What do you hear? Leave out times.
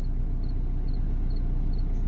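Car engine idling, heard from inside the cabin as a steady low hum.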